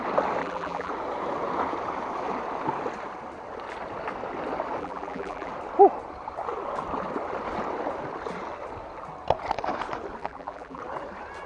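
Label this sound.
waves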